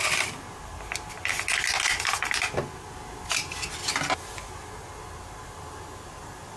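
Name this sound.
paper packet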